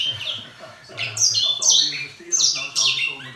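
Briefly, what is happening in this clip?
Grey singer finch singing: a fast, unbroken run of short, high notes, many of them sliding downward.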